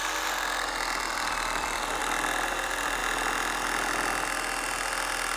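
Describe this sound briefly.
Ryobi compact one-handed cordless reciprocating saw cutting a thick, fresh pine limb with a pruning blade. The branch is over the 3 inches the compact saw is normally used for.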